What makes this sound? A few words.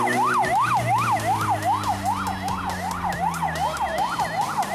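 siren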